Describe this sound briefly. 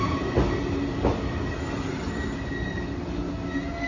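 Shinano Railway 115-series electric train arriving at a platform, its cars rolling past and slowing to a stop.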